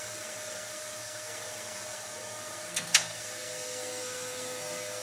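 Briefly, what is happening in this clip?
TCM FB15 battery-electric forklift running: a steady electric motor whine that steps up and down in pitch as it drives and works the mast.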